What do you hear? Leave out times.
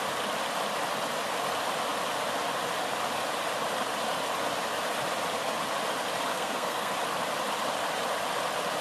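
Fast floodwater rushing in whitewater over and around a concrete slab: a loud, steady rush of churning water with no let-up.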